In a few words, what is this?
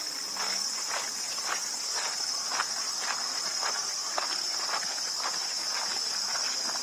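footsteps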